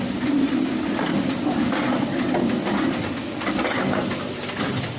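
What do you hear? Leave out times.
EVA hot-and-cold sole moulding machine running: a steady hiss and hum with a thin high whine, under repeated metal knocks and clanks of steel sole moulds and press plates.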